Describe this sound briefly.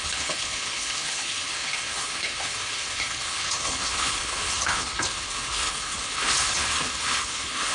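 Diced carrots and bell pepper sizzling in a stainless steel pan, stirred with a slotted spatula that scrapes and clicks against the pan.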